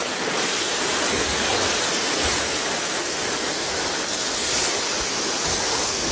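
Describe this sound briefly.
Steady rushing hiss of fast tidal rapids churning with whitewater.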